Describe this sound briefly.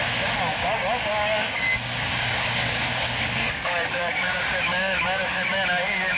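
Radio receiver audio on the 27 MHz CB band: steady static hiss with weak, garbled voices of distant stations wavering under it, too distorted to make out.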